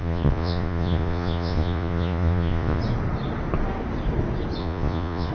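Small birds chirping: short, high, falling chirps, several a second, over a steady low hum.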